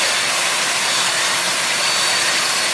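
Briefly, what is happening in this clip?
Steady outdoor ambient hiss with no clear single source.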